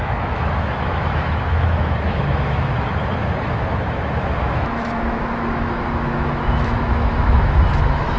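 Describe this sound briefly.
Sydney Metro driverless train (Alstom Metropolis) running along an elevated track, heard loud from on board.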